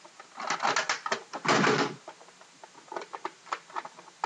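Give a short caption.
Clicks, knocks and rattles of a plastic toy dart gun being handled as its magazine clip is worked at, stuck and hard to pull out.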